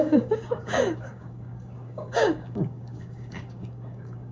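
A cat eating soft wet food from a gloved finger: faint wet smacking and chewing clicks. A few short voice sounds come in the first second and again about halfway.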